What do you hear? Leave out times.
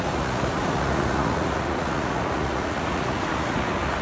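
Surf breaking and washing up a sandy beach in rough, storm-driven waves: a steady rush of foaming water, with wind on the microphone adding a low rumble.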